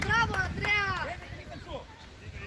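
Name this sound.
shouting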